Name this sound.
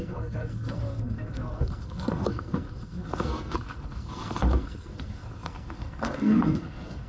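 handling noise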